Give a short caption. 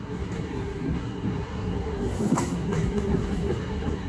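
A TTC subway train approaching and running past close by, its wheels rumbling on the rails with a few sharp clacks and a steady low hum. It grows louder as the train draws level and stays loud while the cars go by.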